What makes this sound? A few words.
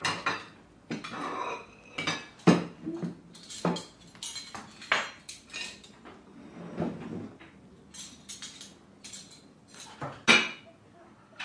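dishes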